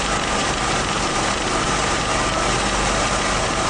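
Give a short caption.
Engine of a Toro 6000-series zero-turn mower running steadily as the mower is driven along, with a thin, steady whine over the engine.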